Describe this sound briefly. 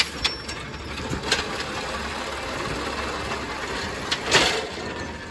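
Natural-gas 2012 Peterbilt 320 garbage truck running steadily while its Amrep automated side-loader arm grabs a recycling cart, lifts it and tips it over the hopper. Clanks and knocks from the arm and cart come throughout.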